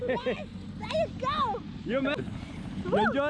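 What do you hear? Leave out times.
Excited human voices whooping, shrieking and laughing in short bursts of rising and falling pitch, over a steady low rumble.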